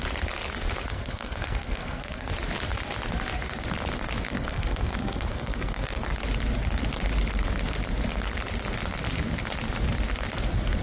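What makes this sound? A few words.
rain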